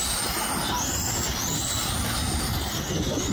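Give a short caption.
Xray radio-controlled touring cars running on an asphalt track, their motors whining high and rising and falling as they speed up and slow through the corners, under a rough low rumble.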